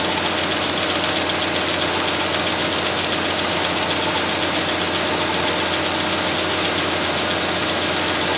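1983 New Holland combine harvester's Fiat engine running at a steady speed while the unloading auger runs, a constant even hum with several steady tones.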